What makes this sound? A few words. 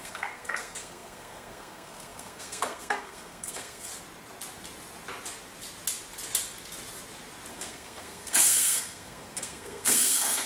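cordless drill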